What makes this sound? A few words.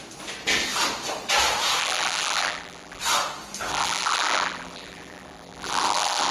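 plastering trowel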